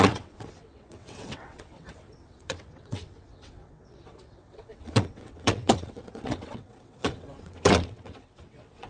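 Plastic hatch-area trim panels of a Nissan 370Z being pulled and worked free: a string of sharp clicks and knocks as retaining clips pop out and panels bang against the body, busiest in the second half.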